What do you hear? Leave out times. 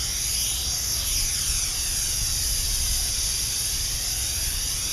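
Airless paint sprayer's gun, on a long extension pole, spraying paint onto a garage door.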